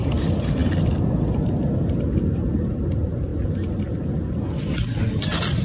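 A steady low rumbling noise with no clear pitch, with brief rustling near the end.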